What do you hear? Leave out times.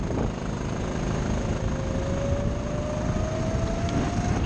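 Go-kart engine running at speed on a track, its pitch rising along the straights and dropping back into the corners, over a steady loud rushing noise.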